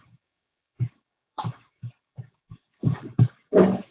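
A man's voice in short, broken bursts with silent gaps between, about a dozen of them, coming closer together near the end.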